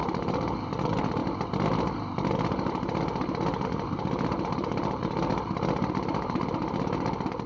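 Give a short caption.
A rally car's engine running loud and steady, starting abruptly.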